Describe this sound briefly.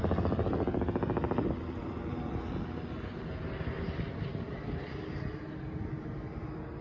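Police helicopter circling low overhead.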